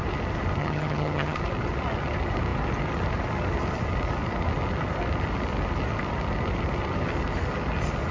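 Tour cruise boat's engine running steadily: an even low rumble with no breaks.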